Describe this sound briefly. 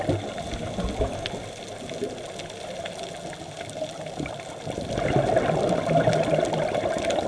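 Scuba regulator breathing underwater.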